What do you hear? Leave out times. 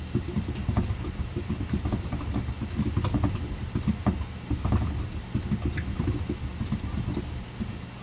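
Typing on a computer keyboard: scattered light key clicks over a steady low hum.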